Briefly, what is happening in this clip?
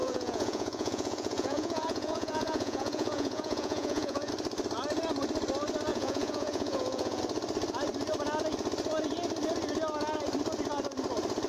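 A water-pump engine running steadily and loudly with a rapid, even pulsing beat, with voices talking over it.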